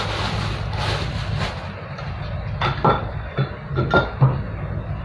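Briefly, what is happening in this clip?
Plastic bag crinkling and rustling as the mop's handle sections are pulled out of it.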